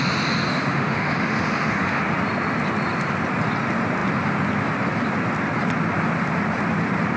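Alaskan malamute gnawing on a rabbit carcass: faint scattered crunching clicks over a steady low hiss.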